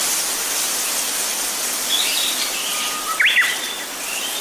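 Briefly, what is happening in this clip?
Wild birds calling over a steady background hiss: many short, high chirps throughout.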